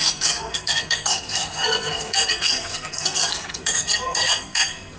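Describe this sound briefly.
Repeated clinks and scrapes of a utensil against a bowl and an aluminium kadhai as the last of the paste is scraped into the water.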